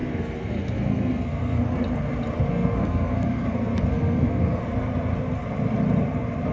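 Diesel engine of heavy construction machinery running steadily with a low rumble.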